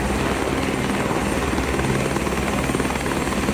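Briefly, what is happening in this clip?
Airbus AS350 Écureuil helicopter running on the ground before lift-off: turboshaft engine and turning rotors.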